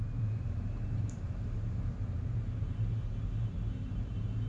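Steady low background rumble, with a faint tick about a second in.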